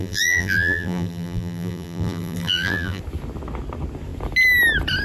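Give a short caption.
Maine Coon kittens about two weeks old mewing: about a dozen short, high-pitched cries scattered through the stretch.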